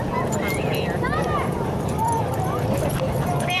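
Dogs wrestling in play on grass, with a few short high-pitched dog calls, over people talking in the background.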